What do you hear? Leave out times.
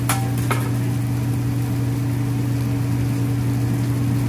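Steady low drone of a hibachi grill's exhaust hood fan.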